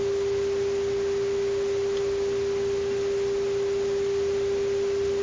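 A steady, unchanging test tone from the Marconi 201A tube radio's speaker: the signal generator's audio modulation, demodulated by the radio while its IF transformers are peaked during alignment.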